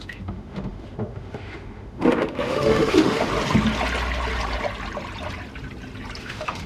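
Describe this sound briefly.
A plastic bucket of dirty radiator-flush water being tipped out onto concrete beside a drain.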